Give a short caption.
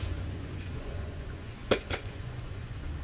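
Blocks of Nexo chalk crushed and crumbled by hand, with many irregular, sharp, crisp crunches as pieces snap and break apart.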